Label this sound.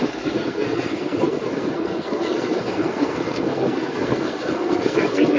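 wind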